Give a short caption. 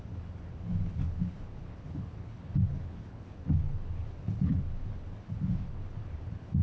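Small waves slapping against the hull of a bass boat.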